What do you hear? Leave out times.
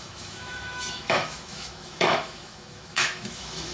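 Wooden rolling pin rolling out chapati dough on a kitchen countertop.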